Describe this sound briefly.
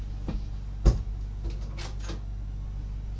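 A door being handled: a few sharp clicks and knocks.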